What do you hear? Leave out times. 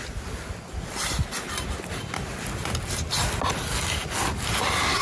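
A large knife slicing through a raw lamb fat tail on a wooden cutting board.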